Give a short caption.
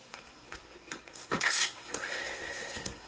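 Walther PPS 9mm pistol being field-stripped by hand: a run of sharp metallic clicks and clacks from the slide and parts.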